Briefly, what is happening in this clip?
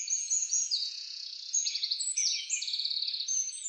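A chorus of songbirds singing together.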